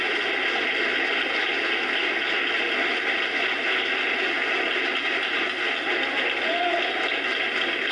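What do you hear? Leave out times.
Audience applauding steadily and unbroken, played back through a screen's speaker.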